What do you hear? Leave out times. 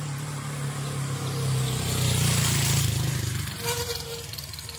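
A motorcycle passing by.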